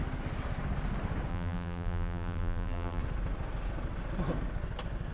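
A vehicle engine running steadily with a low rumble.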